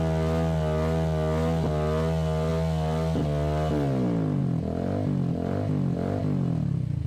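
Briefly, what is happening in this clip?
Single-cylinder engine of a Bajaj Avenger Street 150 running through an aftermarket Akrapovic-branded slip-on muffler. The revs climb slowly and hold high.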